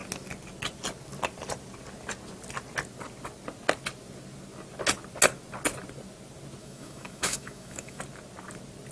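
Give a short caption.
Close-miked chewing and biting of barbecued chicken.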